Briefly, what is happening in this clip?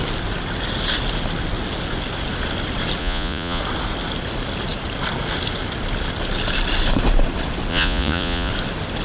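Sea water lapping and washing against the rocks at the foot of a breakwall.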